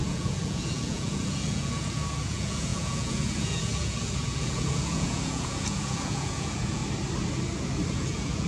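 Steady low rumbling background noise, with a few faint brief high tones above it.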